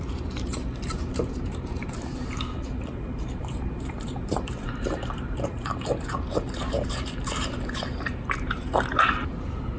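French bulldog chewing watermelon, a run of small crunching bites, with a couple of sharper, louder clicks near the end.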